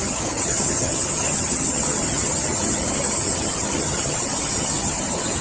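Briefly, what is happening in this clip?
Storm runoff rushing down a rocky slope in a small torrent after heavy rain: a steady, fairly loud rush of water.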